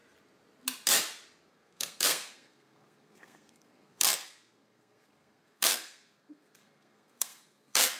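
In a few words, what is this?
adhesive tape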